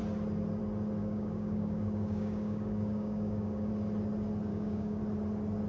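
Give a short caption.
Steady machine hum: a constant drone with one strong low tone and fainter tones above it, unchanging throughout.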